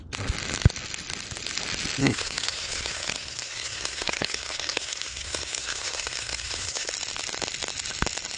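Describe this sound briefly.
Stick (shielded metal arc) welding of a root pass on a square steel tube joint: the arc crackles and sizzles steadily.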